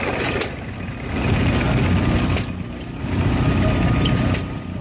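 Vintage hit-and-miss gas engines running: a sharp crack about every two seconds, three times, over a steady low chugging.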